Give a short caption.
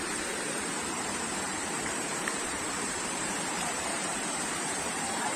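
Shallow stream water rushing over rocks in a steady, even wash.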